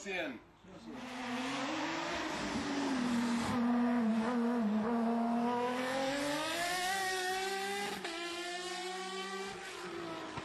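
Osella PA 27 hillclimb sports-prototype racing car passing at full throttle: its engine note builds as it approaches, climbs in pitch, breaks briefly with an upshift about eight seconds in, climbs again and then fades as the car goes away up the course.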